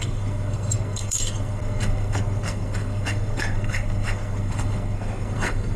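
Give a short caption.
Light, irregular clicks and ticks of hands working a new dial cord on a valve radio's metal chassis, at the tuning drum and tuning shaft.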